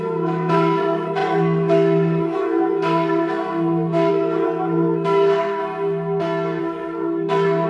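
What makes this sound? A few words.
church bell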